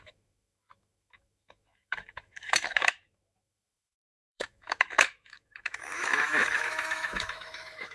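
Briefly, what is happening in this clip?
AA batteries clicking and rattling into the plastic battery compartment of a small toy sewing machine, in irregular bursts of sharp clicks and clatter with short pauses between them.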